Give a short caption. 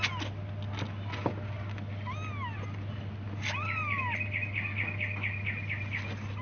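Newborn kitten mewing: about five short, high, rising-and-falling mews.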